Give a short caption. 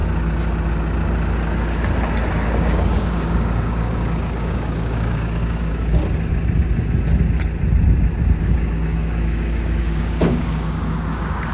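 The diesel engine of a Hyundai R170W-7A wheeled excavator idling steadily, a low drone with a few brief louder stretches.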